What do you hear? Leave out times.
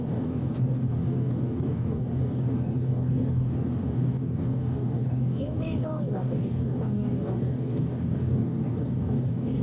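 The ATR 42-600's Pratt & Whitney PW127 turboprop engine idling with its propeller turning slowly, heard inside the cabin as a loud, steady drone with a low hum. Faint voices come through over it.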